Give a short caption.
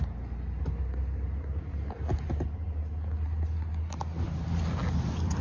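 Cupra Formentor idling with a steady low hum, heard from inside the cabin, with light clicks and rustling of handling.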